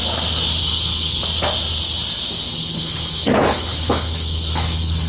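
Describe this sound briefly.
A few thuds of feet and body landing on rubber floor mats during burpee box jump-overs.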